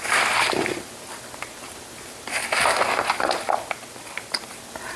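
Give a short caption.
Silicone spatula stirring chunks of raw beef, tomatoes and potatoes with spices in a bowl.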